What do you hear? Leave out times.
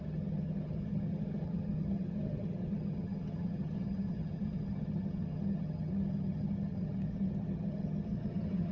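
Cabin noise of an Embraer E145 jet, its twin rear-mounted Rolls-Royce AE 3007 turbofans running steadily with a constant low hum over a rumble, heard from inside the passenger cabin.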